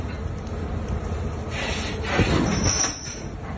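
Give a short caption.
Fishing trawler's engine and deck machinery giving a steady low rumble.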